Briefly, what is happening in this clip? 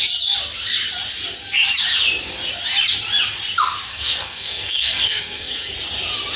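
Aviary of ringneck parakeets chirping constantly with short high calls.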